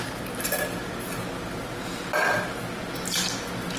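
Evaporated milk pouring from tin cans into a stainless steel mixing bowl. A sharp metallic clink comes about two seconds in, and a few lighter taps follow near the end.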